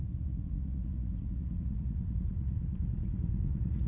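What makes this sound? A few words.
car engine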